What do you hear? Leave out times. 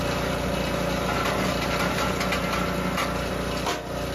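DR K28 Pro kinetic log splitter's small gasoline engine running steadily.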